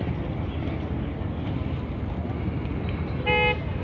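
One short horn toot on a single steady note, about three and a half seconds in, over a steady low outdoor rumble.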